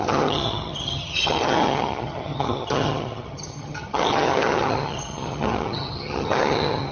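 Squash rally: the ball struck by racquets and smacking off the walls in sharp hits about every half second to a second, each echoing around the enclosed court, with short squeaks of shoes on the hardwood floor between hits.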